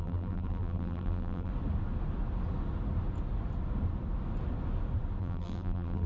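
Steady low rumble of a car driving at highway speed, heard from inside the cabin: tyre and road noise with engine hum.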